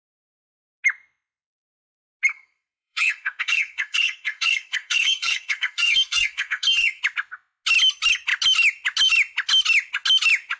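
Grey francolin (grey partridge) calling: two single sharp notes, then a fast run of repeated harsh, squawky calls that breaks off briefly past the halfway point and starts again.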